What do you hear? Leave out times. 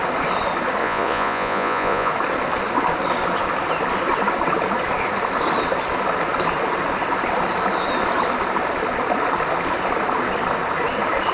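Mountain stream flowing steadily.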